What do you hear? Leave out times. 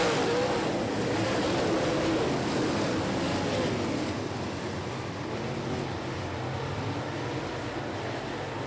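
A pack of dirt-track super late model race cars at racing speed, their V8 engines running hard with pitch rising and falling as they go through the corners.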